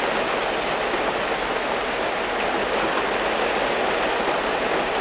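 Steady rain falling on a car, heard from inside the cabin: an even patter on the roof and windshield with a few single drops ticking.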